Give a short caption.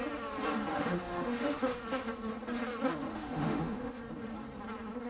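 Bumblebees buzzing, several pitches wavering as they fly.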